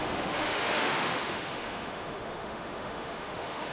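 Sea surf breaking on a sandy beach and washing up the shore, one wave swelling to a peak about a second in and then easing into a steady wash of foam.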